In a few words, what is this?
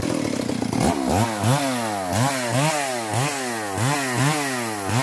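chainsaw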